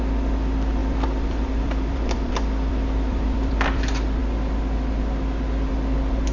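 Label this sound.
machine hum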